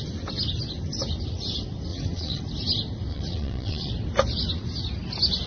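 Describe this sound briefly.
Small birds chirping in quick, irregular bursts over a steady low rumble.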